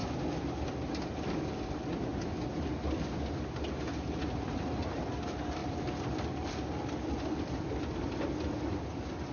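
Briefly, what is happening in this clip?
Malkit self-propelled combine harvester running steadily under load while cutting and threshing maize: loud, constant machine noise with occasional faint clicks.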